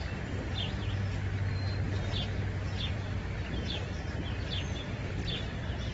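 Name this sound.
bird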